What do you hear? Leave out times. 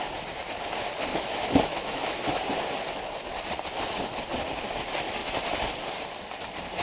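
Mountain bike rolling downhill over a trail thick with dry fallen leaves.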